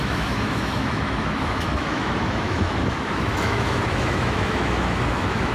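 Steady road traffic noise from passing cars, with a few brief clicks about halfway through.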